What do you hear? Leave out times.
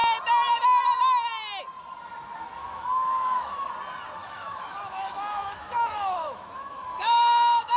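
Crowd cheering on swimmers during a race.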